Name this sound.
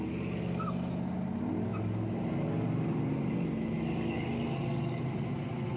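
car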